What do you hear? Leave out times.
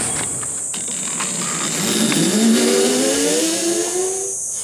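Zipline trolley pulley running along a steel cable: a rising whine as it picks up speed.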